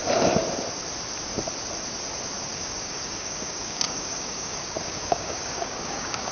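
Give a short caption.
Insects chirring outdoors in a steady high-pitched drone, with a few faint scattered clicks.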